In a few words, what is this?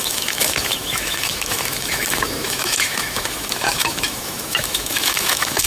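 hatchet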